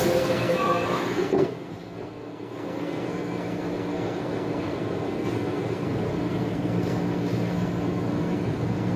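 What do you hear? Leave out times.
MTR Island Line M-Train departing a station.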